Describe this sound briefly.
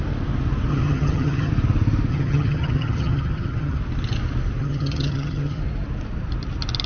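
Busy street traffic.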